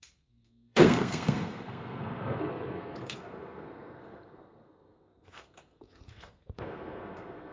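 Two 9mm pistol shots from a Beretta 92FS, about six seconds apart. The first, about half a second in, is loud and sharp with a long echo fading over several seconds. The second, near the end, is quieter and also echoes.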